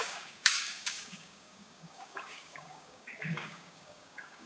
Sound effects > Animals
Woodpecker pecking bird